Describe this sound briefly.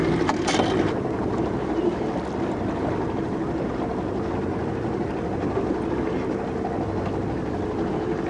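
Motorboat engine running steadily, a constant drone, with wind and water noise around it.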